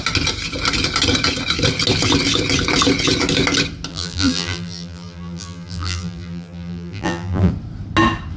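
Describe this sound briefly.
A wooden spoon stirring liquid in a glass bowl.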